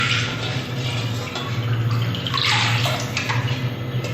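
Milk pouring from a steel pot into a pan, splashing in unevenly in a few gushes.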